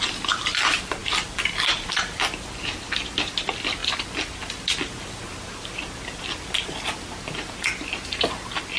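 Fried chicken drumstick being bitten and chewed: crisp batter crunching in sharp crackles. The crackles come thickly for the first two seconds or so, then thin out to occasional ones.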